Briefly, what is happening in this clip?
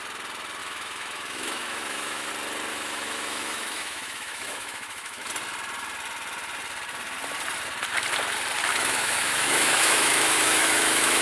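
Engine of a homemade all-terrain vehicle running as the machine drives through snow toward the microphone.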